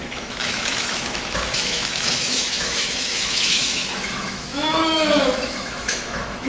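Kitchen tap running into the sink with a steady hiss for about four seconds, easing off about four and a half seconds in. A short vocal sound with a sliding pitch follows just after it.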